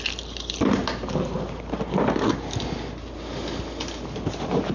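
Handling noises of a motorcycle seat being released and lifted off: a few sharp clicks and knocks over rustling.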